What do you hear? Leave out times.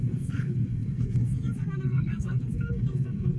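Steady low rumble of a car's cabin while riding, with a voice speaking over it at times.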